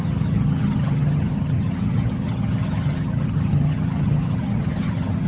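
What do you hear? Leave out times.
Small outboard motor on an inflatable boat running steadily under way.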